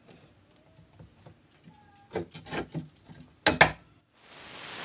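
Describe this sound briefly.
Angle grinder with an abrasive cut-off disc cutting rusty steel flat bar held in a bench vise, the motor pitch dipping and recovering as the disc bites.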